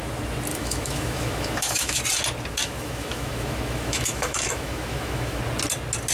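Hand tools and small fan parts being handled and set down, giving a few separate light clinks in small clusters over a steady low hum.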